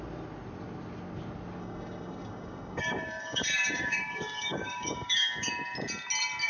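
Steady low road rumble inside a moving vehicle's cabin for about three seconds. Then tubular wind chimes ring, struck over and over, their tones overlapping and ringing on.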